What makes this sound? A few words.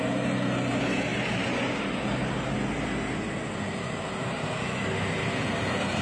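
vehicle engine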